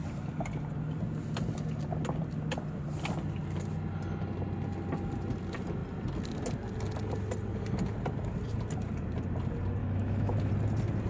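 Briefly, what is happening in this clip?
Vehicle engine running and tyres rolling slowly over a dirt track, heard from inside the cab, with scattered small clicks and rattles.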